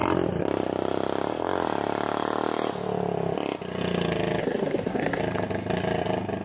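Quad ATV engine passing close by, its pitch rising and falling as the rider revs and eases off, loudest early on and fading away near the end.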